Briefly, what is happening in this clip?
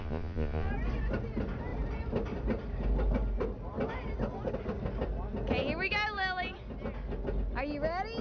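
Steady low rumble of a steel roller coaster train on its track.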